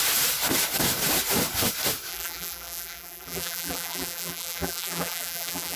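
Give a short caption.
Rustling and swishing of a large white bedding fabric being handled, unfolded and shaken out in irregular strokes.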